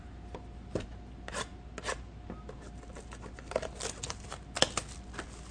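A cardboard 2020 Panini Prizm football-card blaster box being handled and torn open, with scattered sharp snaps, scrapes and crinkles of cardboard and wrapper.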